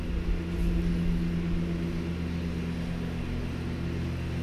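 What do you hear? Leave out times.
Steady low mechanical hum, a few low tones held without change.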